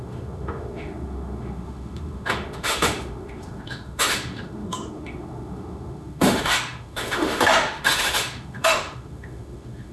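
Long metal spoon stirring melted soy wax in a metal pouring pitcher, knocking and scraping against its sides: a few scattered clinks, then a busier run of clinks from about six to nine seconds in.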